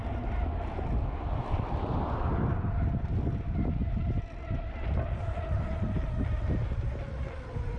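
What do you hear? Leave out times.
Cars passing on the road, heard from a moving bicycle with a low rumble of wind on the microphone.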